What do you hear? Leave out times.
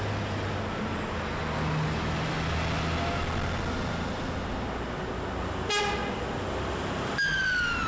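A convoy of heavy trucks running past, their engines rumbling.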